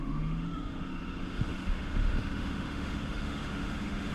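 2014 Ski Nautique G23's ZR550 inboard engine accelerating the boat hard from low speed under a heavy load of full ballast and seven adults: the pitch climbs quickly in the first second, then holds steady over rushing water and wind.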